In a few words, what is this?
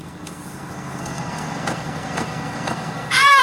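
car engine, laughter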